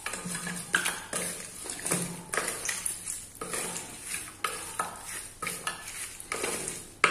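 Wooden spatula stirring raw chicken pieces and spice powder in a stainless steel bowl: a run of short scraping strokes about twice a second, with sharper knocks against the bowl about half a second in and near the end.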